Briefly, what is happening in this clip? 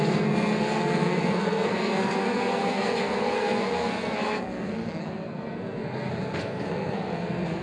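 A pack of four-cylinder mini stock race cars running at racing speed on a dirt oval, several engines droning together.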